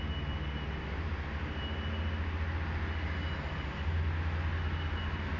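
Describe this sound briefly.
City street ambience.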